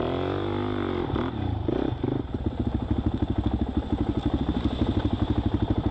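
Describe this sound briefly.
Dirt bike engine running under load as it is ridden over a rough trail.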